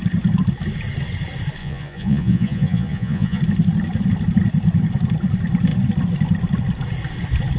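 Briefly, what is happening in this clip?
A scuba diver breathing underwater.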